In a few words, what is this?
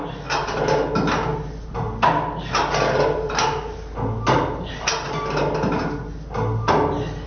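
boiler tube work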